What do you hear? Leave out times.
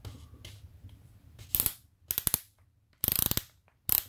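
Clutch torque-setting collar of a Bosch PSR 1800 LI-2 cordless drill driver turned by hand, ratcheting through its detents in four quick runs of rapid clicks.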